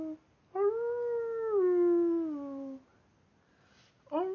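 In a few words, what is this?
howl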